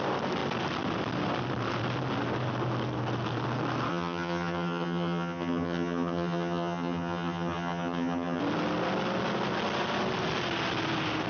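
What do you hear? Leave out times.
Crate V8 engine of a dirt-track sportsman modified race car, heard close up from its bumper, running hard at racing speed. Its pitch rises and falls again and again as it revs and lifts through the laps.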